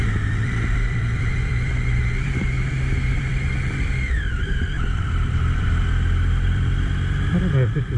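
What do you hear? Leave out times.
Triumph adventure motorcycle's engine being ridden at low speed, its pitch rising and falling again and again as the throttle is opened and closed, over a constant rush of wind and road noise.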